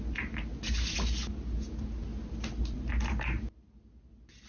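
Clicks, scrapes and rustles of a skincare bottle being handled and cream dispensed onto fingertips, stopping abruptly about three and a half seconds in.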